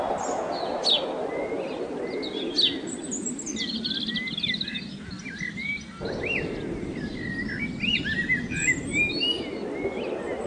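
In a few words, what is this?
bird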